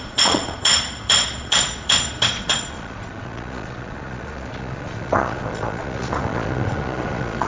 Rua de Santo Espirito, Angra do Heroísmo, Portugal - Reconstruindo a Rua Santo Espírito
Angra do Heroismo is a city whose urban layout was established in the Renaissance at the time of the Discoveries. The layout of the streets is paved as a tradition of urbanization. Here you can hear the sound of the repair of one of the sections of the Rua Santo Espírito. Recorded with Zoom Hn4 Pro.
12 July 2019, 10:00